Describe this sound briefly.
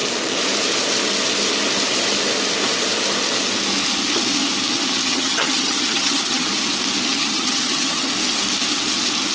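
Oyster blade steak sizzling steadily as it fries.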